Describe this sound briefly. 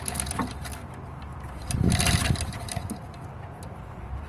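Scattered metallic clinks and rattles as an engine hanging on a hoist chain is shifted by hand.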